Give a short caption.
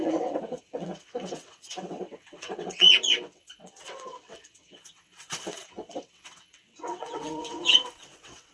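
Hens clucking in short repeated runs, mixed with the short high chirps of budgerigars.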